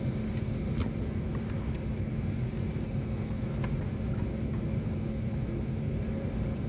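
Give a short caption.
Airliner cabin noise while taxiing after landing: the steady drone of the engines over the rumble of the wheels and airframe.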